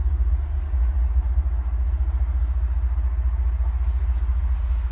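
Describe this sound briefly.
A steady low rumble.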